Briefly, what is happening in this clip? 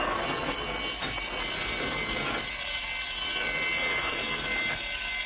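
Electric burglar-alarm bell ringing continuously.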